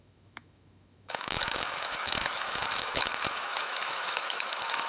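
Blue tape being torn and peeled off a cured epoxy resin mold, crinkling with many sharp snaps; it starts suddenly about a second in, after near silence.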